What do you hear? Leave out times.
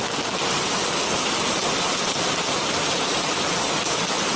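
Steady rain falling, an even hiss of many drops.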